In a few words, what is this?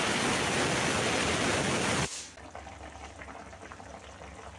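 frying meat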